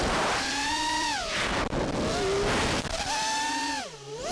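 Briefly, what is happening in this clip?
Brushless motors and propellers of an FPV racing quadcopter whining, heard from its onboard camera.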